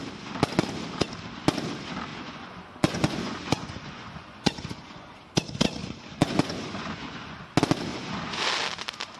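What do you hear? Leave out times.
Fireworks finale.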